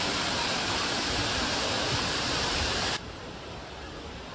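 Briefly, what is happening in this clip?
Waterfall pouring down a plant-covered wall: a steady rush of falling water.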